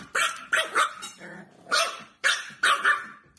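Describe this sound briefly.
Small dog barking repeatedly in quick runs of short, sharp barks, with brief pauses between the runs.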